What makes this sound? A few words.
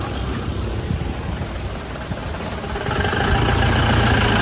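vehicle engine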